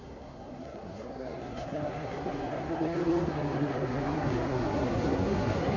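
Steady low rumbling noise that grows louder over the first three seconds, then holds loud.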